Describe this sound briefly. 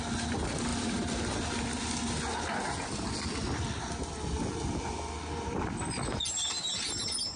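Cat 320 tracked excavator clearing brush: its diesel engine runs under load with a steady low hum.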